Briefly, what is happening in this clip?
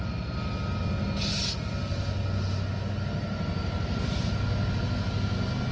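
Union Pacific SD70ACe diesel locomotive blowing its Nathan K5LLA five-chime horn in the grade-crossing pattern: long, long, short, long.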